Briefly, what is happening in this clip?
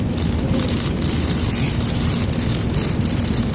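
A cicada's steady distress buzz, its wings whirring against the grass as a wasp stings it.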